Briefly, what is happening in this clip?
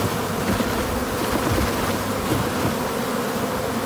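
Honeybees buzzing around an opened hive in a steady hum, a colony stirred up as the leftover bees are shaken out of the nuc box.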